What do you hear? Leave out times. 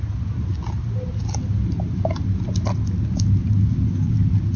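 Siberian husky gnawing and chewing a raw steak bone: scattered clicks and crunches of teeth on meat and bone, over a steady low rumble.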